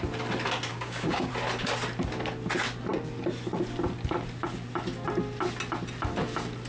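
A spoon stirring a thick powdery mix in a glass jar, scraping and clicking against the glass in quick, irregular strokes, over a steady low hum.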